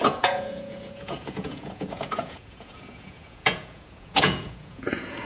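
Metal clicks and clinks of a brake spring tool and steel return springs being worked off the anchor pin of a rear drum brake, with a short metallic ring near the start and two sharper clacks later on.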